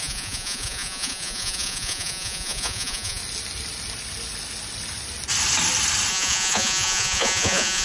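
Beef cubes frying in olive oil in a stainless steel pot, stirred with a wooden spoon. The sizzle is faint at first, then much louder about five seconds in, with a few short knocks of the spoon against the pot.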